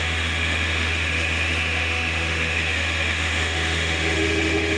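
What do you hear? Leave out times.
Electric buffing polisher running steadily with a steady low hum, its pad working cutting compound on a plastic headlight lens. This is the first cut of a headlight restoration, kept going after the compound's wet layer has dried.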